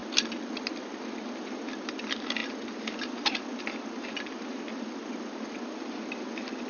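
A handful of light clicks and ticks as plastic camera-mount parts are handled and screwed onto a metal threaded part by hand, over a steady background hiss.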